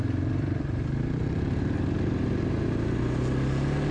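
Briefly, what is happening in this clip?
A motor engine running steadily at speed.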